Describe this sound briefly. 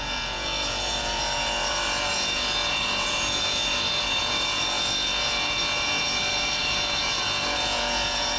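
Motor-driven stone-working machine grinding a piece of stone held against its rotating spindle: a steady, loud grinding whine with several held tones.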